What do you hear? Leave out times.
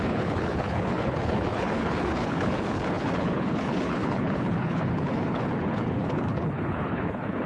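Implosion of a multi-building hospital complex: a rapid string of demolition charges going off one after another, running together into a continuous rumble of collapsing buildings that echoes like thunder.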